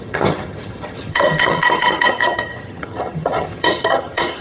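A metal spoon tapping and scraping inside a saucepan, knocking sticky dalgona honeycomb sugar out onto a tray. A quick run of ringing clinks starts about a second in, followed by slower single taps.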